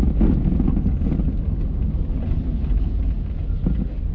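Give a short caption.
A car's engine and tyre noise heard from inside the cabin as it drives along a street.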